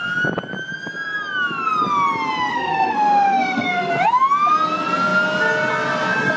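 Fire truck siren wailing as the truck passes close by, its pitch rising and falling in long sweeps, with two siren voices overlapping. A steady horn-like tone joins in about four and a half seconds in.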